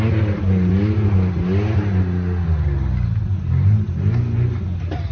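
Off-road 4x4's engine revving hard, its pitch rising and falling over and over as the throttle is worked over rough ground.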